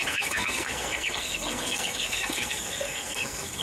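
Chickens calling: a quick run of short, high, falling chirps that thins out about halfway through.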